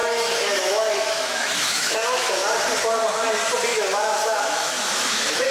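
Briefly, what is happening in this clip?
A race announcer talking over a PA, over a steady high hiss from electric RC buggies with 17.5-turn brushless motors running on a dirt track.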